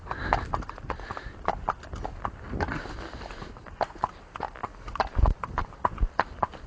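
Hooves of two horses clip-clopping on a tarmac lane, several uneven strikes a second. A louder low thump comes a little over two thirds of the way in, with a smaller one soon after.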